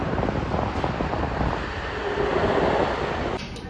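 Wind buffeting the microphone outdoors, a loud rumbling noise with a faint steady hum in the middle. It cuts off abruptly near the end to quieter indoor room sound.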